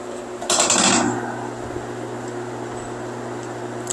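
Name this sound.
clicking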